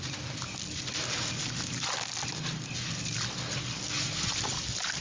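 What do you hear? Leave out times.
Hands crumbling a wet, gritty cement slab, with continuous crunching and crackling of grit and several sharper crunches as chunks break off.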